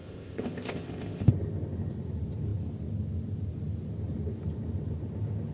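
Ford Kuga's engine and road noise heard inside the cabin while driving, a steady low rumble. There are a couple of knocks about a half and one seconds in, and after the second one the higher hiss suddenly drops away.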